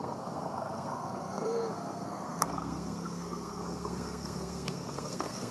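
Outdoor ambience with a steady high insect hum and a faint low drone. A short rising-and-falling call comes a little before two seconds, and a single sharp click sounds near the middle.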